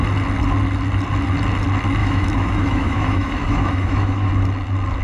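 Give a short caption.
Wind rushing over the microphone of a camera riding on a racing road bike at speed.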